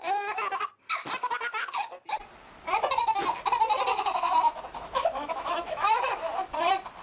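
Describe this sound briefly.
A baby laughing in a run of short laughs.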